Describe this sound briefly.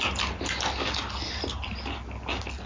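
Metal spoons clinking and scraping on ceramic plates while two people eat wet, spicy gilo chatpate, with chewing mixed in: many short, irregular clicks.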